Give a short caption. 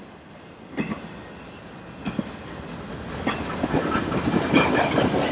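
Norfolk Southern freight train rolling past, its wheels clicking over rail joints under a steady rumble of the cars.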